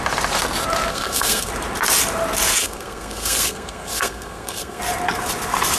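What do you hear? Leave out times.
Scattered sharp clicks and taps.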